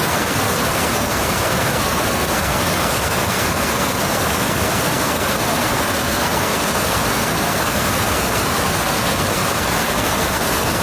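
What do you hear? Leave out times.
South Fork Snoqualmie River in high flow after heavy rain, rushing over boulders. The water noise is a steady, unbroken rush.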